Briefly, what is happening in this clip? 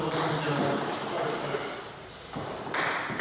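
Table-tennis ball ticking and clicking against the table and bats, mixed with men's loud voices.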